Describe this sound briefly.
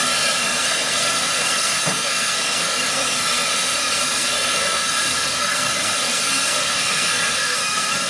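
GWR Castle class steam locomotive 5043 Earl of Mount Edgcumbe standing with its safety valves blowing off: a loud, steady hiss.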